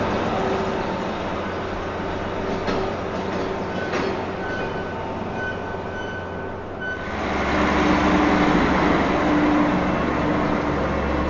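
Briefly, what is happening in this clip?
Heavy farm vehicle's diesel engine running steadily as it moves.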